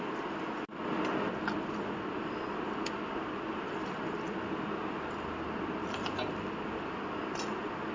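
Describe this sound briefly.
A steel spoon working thick, wet rice-and-semolina dosa batter, scraping and tapping against a steel bowl and a steel mixer jar, with a few sharp metallic clicks.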